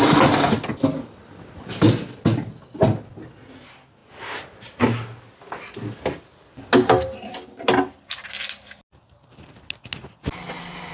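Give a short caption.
Hands-on install work: a run of knocks and clicks from tools and parts being handled.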